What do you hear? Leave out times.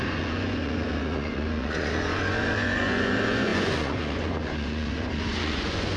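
Can-Am Renegade XMR 1000's V-twin engine running on the move, its pitch rising and falling as the throttle is opened and eased.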